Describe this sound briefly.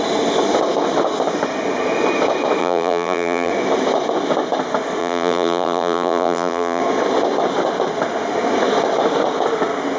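Dutch double-deck electric train running past close by, its wheels clattering over rail joints and points in repeated groups of sharp clicks over a steady rolling rumble.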